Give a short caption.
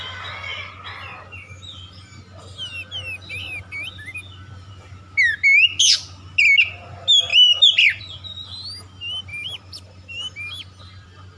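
Oriental magpie-robin singing.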